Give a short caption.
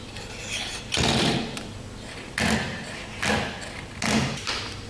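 Neodymium ring magnets clicking and clacking against each other and a metal rod as they are handled and snapped into place, a dozen or so irregular sharp clicks mixed with short scrapes and rubs.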